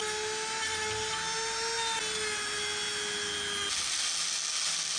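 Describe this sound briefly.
Small high-speed rotary tool spinning a miniature wire brush against rusty steel: a steady high motor whine over a scratchy hiss as the bristles scrub rust off threaded rod and flat bracket.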